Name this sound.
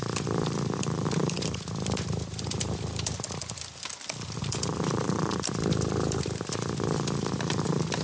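cat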